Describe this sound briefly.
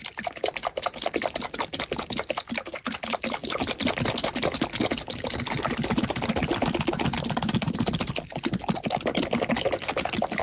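Small water-filled plastic toy toilet shaken hard by hand: a continuous fast clattering rattle of plastic, with water sloshing and the hidden figure knocking around inside.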